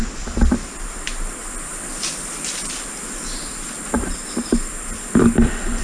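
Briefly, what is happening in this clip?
Scattered knocks and scuffs of footsteps and handling of the camera pole.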